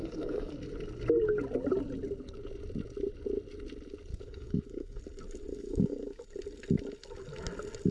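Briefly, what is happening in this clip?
Underwater sound picked up by a submerged action camera: a muffled, steady water noise and hum, with scattered sharp clicks and knocks.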